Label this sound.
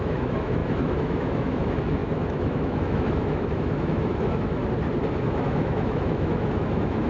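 machine noise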